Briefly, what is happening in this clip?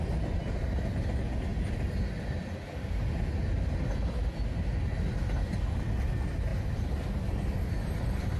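Freight cars of a manifest train (tank cars, boxcars and gondolas) rolling past, their steel wheels running on the rails in a steady, loud rumble and clatter.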